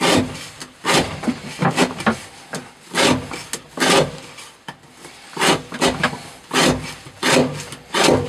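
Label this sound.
knife cutting wood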